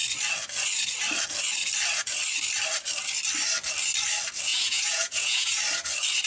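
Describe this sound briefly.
Knife blade being stroked back and forth on a whetstone: a steady rhythm of repeated gritty rubbing strokes as the edge is sharpened.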